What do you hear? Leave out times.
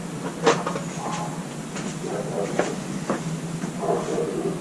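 Screwdriver and small metal parts clicking and tapping against an ATV carburetor's aluminium body as it is taken apart by hand: scattered light clicks.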